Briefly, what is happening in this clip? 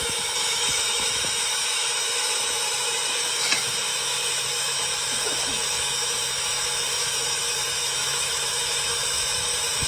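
Romney, Hythe & Dymchurch Railway 15-inch gauge train running, with a steady rumble, hiss and a held tone.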